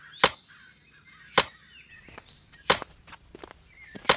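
Axe chopping a wooden log: four sharp strikes, about a second and a quarter apart.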